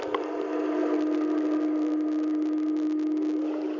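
Steady low hum of pool machinery heard with the microphone underwater in a swimming pool, with a few faint higher tones over it.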